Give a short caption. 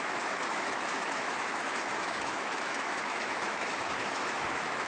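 Large audience applauding steadily, a standing ovation.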